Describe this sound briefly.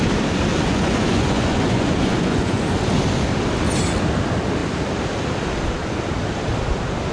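Ocean surf breaking and washing over the rocks below, with wind on the microphone.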